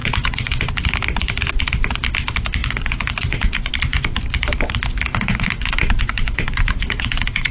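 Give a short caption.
Fast, continuous typing on an Akko 3068 custom mechanical keyboard: a dense, steady stream of keystrokes from lubed and filmed Cherry MX Brown tactile switches, spring-swapped to 62 g, under Drop MT3 keycaps in a foam-dampened case.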